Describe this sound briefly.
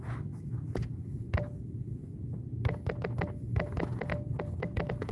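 Taps while typing on a smartphone's on-screen keyboard: a few scattered taps.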